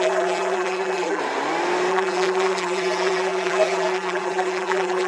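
Chainsaw running at full throttle, cutting a shallow line around a small log. Its whine dips in pitch briefly about one and a half seconds in, then steadies again.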